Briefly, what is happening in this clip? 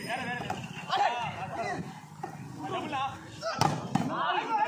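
A volleyball being struck by hand during a rally: sharp smacks.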